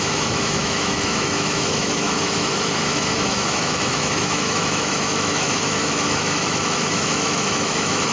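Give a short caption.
Loud, steady din of small petrol engines, lawnmowers among them, running at full throttle without a break, over a dense hiss.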